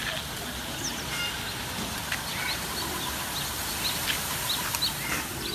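Short bird chirps scattered throughout over a steady low outdoor rumble, with a few faint sharp clicks.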